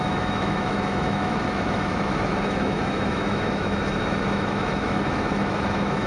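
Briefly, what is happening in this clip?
Helicopter turbine engine and rotor running steadily while the helicopter sits on the pad before lift-off, heard from inside the cabin: a constant whine of several high tones over a dense rushing noise.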